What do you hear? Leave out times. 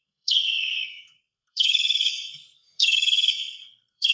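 Javan pied starling (jalak suren) singing: a varied run of chattering calls over a low hum.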